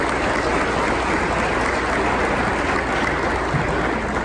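Audience applauding, loud and steady, beginning to fade near the end.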